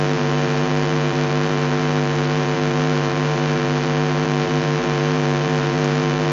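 Steady electrical hum with a stack of even overtones, unchanging throughout: mains hum picked up in the recording chain.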